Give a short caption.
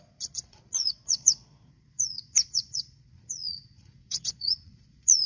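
Sunbird (kolibri daun) calling.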